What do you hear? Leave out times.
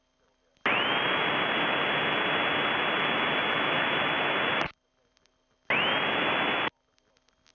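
Two bursts of loud radio static in the aircraft's headset audio.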